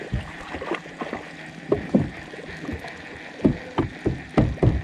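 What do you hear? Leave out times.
Water lapping against the hull of a small fishing boat.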